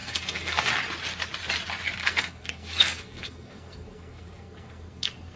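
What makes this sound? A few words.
aluminium foil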